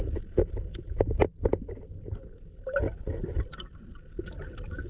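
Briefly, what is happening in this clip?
Muffled water sloshing and gurgling, with scattered sharp clicks and knocks.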